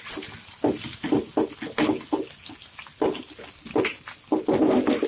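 Marinated beef sizzling in hot butter over high heat while a wooden spatula stirs and scrapes it around the frying pan in a run of irregular strokes.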